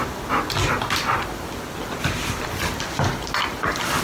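A dog shifting on a plastic step stool: a few faint scattered clicks and small knocks, the clearest about a second in and three to four seconds in.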